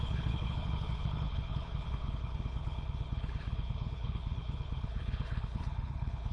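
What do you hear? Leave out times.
2008 Harley-Davidson Sportster 883L's air-cooled V-twin running steadily while ridden down the street, heard through a helmet-mounted camera.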